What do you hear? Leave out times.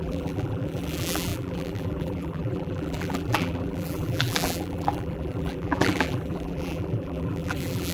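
Dream Whip powder being tipped from its paper packet into a stainless steel pot: rustling and soft pouring hiss with a handful of sharp clicks and knocks.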